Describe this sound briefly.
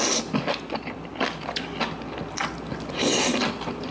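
A person eating close to the microphone.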